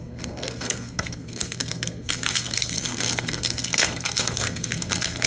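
Foil wrapper of a Panini Contenders football card pack crinkling and tearing as it is opened by hand, light crackles at first that grow busier from about halfway through.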